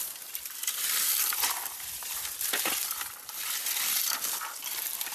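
A hand-held berry picker raking through lingonberry shrubs: dry rustling and crackling of leaves and twigs as its tines comb the bushes, with a few sharp clicks, the loudest about halfway through.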